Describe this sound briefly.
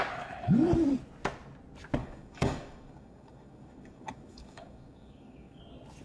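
Plastic laptop being handled on a tabletop.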